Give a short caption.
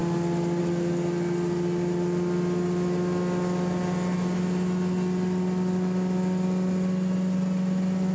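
1974 Wayne wood chipper's engine running steadily at speed.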